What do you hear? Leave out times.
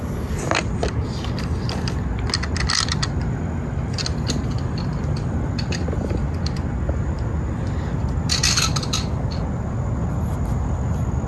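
Drips of rainwater ticking sharply on a hard surface close by.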